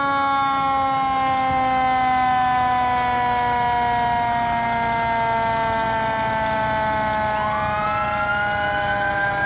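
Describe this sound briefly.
Fire engine sirens approaching.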